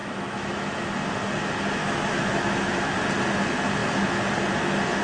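Steady fan or air-conditioning hum with a low drone, growing a little louder over the first couple of seconds and then holding level.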